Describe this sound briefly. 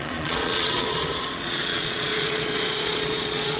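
Wood lathe spinning an olive wood spindle while a turning tool cuts it: a continuous shaving hiss over the lathe's steady motor hum.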